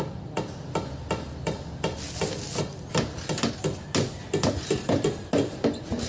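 A series of sharp knocks or taps, about three a second at first, coming faster and louder about three and a half seconds in.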